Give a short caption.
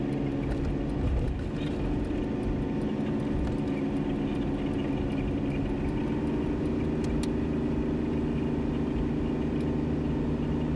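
Tanker truck's diesel engine and road noise heard from inside the cab while driving slowly.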